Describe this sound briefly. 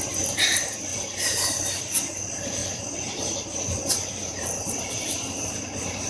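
Insects chirping steadily: an unbroken high-pitched trill with a quick, even pulsing above it, and a few brief faint clicks.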